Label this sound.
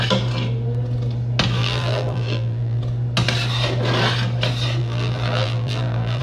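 spoon stirring pot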